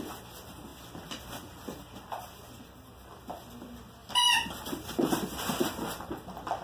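Puppies playing and scuffling together, with one short, high squeal a little past halfway.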